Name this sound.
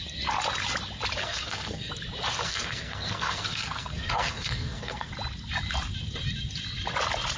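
footsteps in mud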